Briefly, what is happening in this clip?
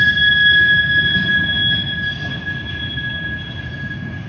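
Freight cars of a mixed manifest train rolling past, a steady low rumble of steel wheels on rail.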